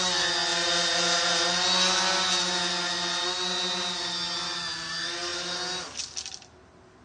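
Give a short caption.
CX-20 quadcopter's brushless motors and propellers whining, the pitch wavering as the throttle changes.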